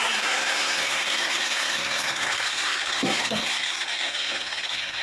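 Electric angle grinder winding down, its whine falling slowly in pitch as the noise fades, with two knocks a little after three seconds in.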